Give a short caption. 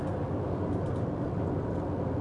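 Steady road and engine noise inside a moving vehicle's cabin at highway speed: an even drone with tyre hiss.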